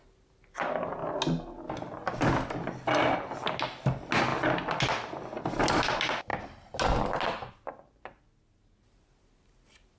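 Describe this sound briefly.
Knocks and clatter from a Homas table football game being played, as the players strike the ball and it hits the table. The hits come in two busy runs.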